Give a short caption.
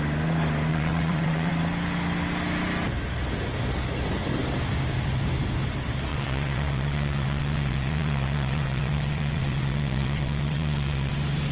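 A 4x4's engine running steadily while driving.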